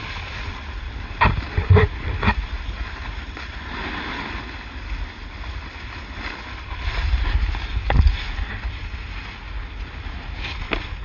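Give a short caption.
Snowboard sliding over snow: a steady low rumble with some wind on the microphone.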